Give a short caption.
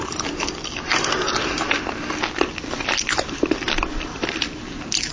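Close-miked eating of a KFC Double Down fried chicken sandwich: biting and chewing with irregular crunches and smacks of the breaded chicken.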